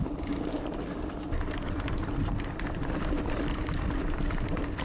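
Giant Fathom 2 hardtail mountain bike coasting down a rough dirt trail: tyres rumbling over the ground, chain and frame rattling with many quick clicks and knocks, over a steady buzz from the freewheeling rear hub.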